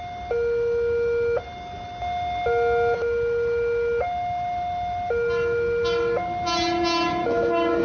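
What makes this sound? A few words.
crossing siren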